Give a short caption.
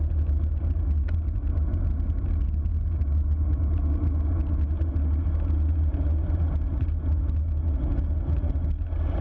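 Wind rushing over a bike-mounted camera's microphone during a fast road-bike descent: a loud, steady low rumble.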